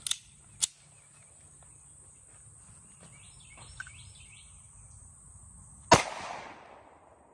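Yugoslavian M57 pistol (7.62×25mm Tokarev) firing a single shot about six seconds in: a sharp report with a short echoing tail. Two sharp clicks come near the start.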